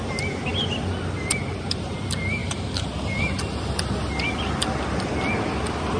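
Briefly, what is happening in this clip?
Eating close to the microphone: chewing with many sharp mouth clicks.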